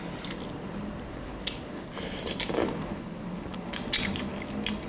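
Two people slurping instant noodles and chewing, with short slurps and wet mouth clicks scattered through; the sharpest slurp comes about four seconds in.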